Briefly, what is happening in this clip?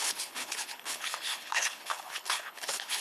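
Small plastic spoon scraping and tapping in a plastic tray, stirring candy powder and water into a crumbly dough.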